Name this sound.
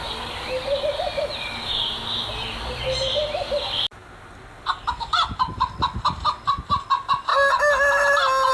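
birds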